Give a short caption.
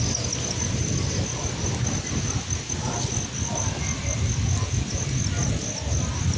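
Insects chirping steadily in a high, fast pulsing trill, over a low rumble.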